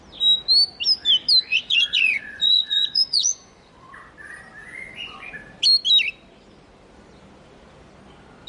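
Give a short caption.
Oriental magpie-robin singing.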